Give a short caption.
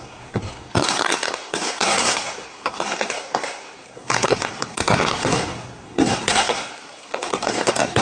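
Fireworks display by Pirotecnia Ricardo Caballer (RICASA).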